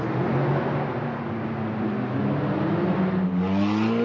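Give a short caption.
Ferrari 430 Scuderia's V8 through a Novitec Rosso exhaust, accelerating hard.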